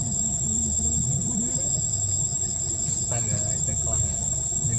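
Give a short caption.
Insects calling: one steady high-pitched whine, with a softer pulsing trill below it.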